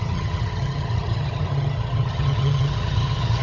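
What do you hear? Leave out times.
2018 Yamaha MT-09's 847 cc inline three-cylinder engine idling steadily.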